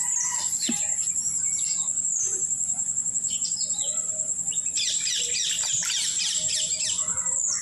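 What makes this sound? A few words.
birds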